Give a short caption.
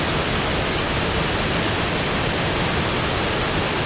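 River rapids: whitewater rushing steadily over rock ledges, an even, unbroken wash of water noise.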